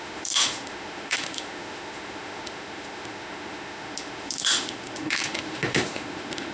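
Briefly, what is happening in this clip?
Wheeled mosaic nippers cutting small glitter tiles: a series of sharp snaps and clicks as the tile breaks into little pieces.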